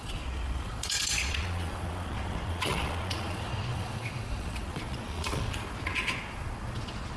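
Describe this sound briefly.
Sharp plastic clicks and snaps of a Ford Transit Connect's engine computer (PCM) wiring connector and its latch being worked loose by hand, a stubborn plug that needs teasing out.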